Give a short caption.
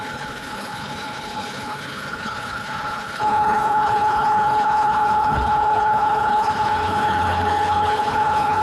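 Handheld craft heat tool running.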